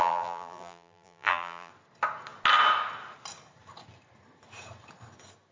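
Dough kneaded by hand in a metal bowl: a few sharp knocks of the bowl, each trailing off, the loudest about two and a half seconds in with a short metallic ring, then softer knocks and rubbing.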